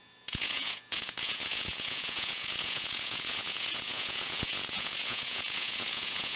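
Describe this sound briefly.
Wire-feed welder arc crackling as a nut is welded onto a broken bolt stub to get the bolt out.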